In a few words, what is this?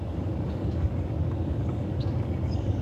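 rumble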